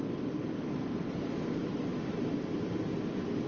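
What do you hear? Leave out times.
Steady engine and airflow noise heard inside the cabin of a small private plane rolling on the ground after landing.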